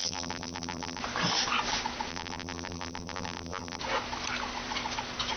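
A corgi's short, faint nasal snorts and sniffs at irregular intervals, part of a reverse-sneezing attack.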